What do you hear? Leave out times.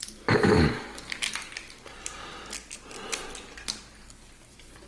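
Cooked snow crab leg shells being cracked and peeled apart by hand, giving a few short, sharp cracks and snaps.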